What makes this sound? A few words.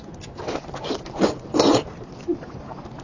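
tearing meat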